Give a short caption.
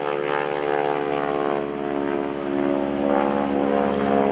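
North American SNJ Texan's nine-cylinder, 600 hp radial engine running at high power as the plane flies overhead. The low, throaty rumble of the radial carries the rasp of the propeller, whose tips go supersonic.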